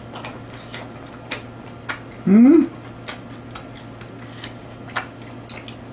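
Close-up mouth sounds of someone chewing grilled beef: scattered wet clicks and smacks. About two and a half seconds in comes one short hummed "mm?" that rises in pitch.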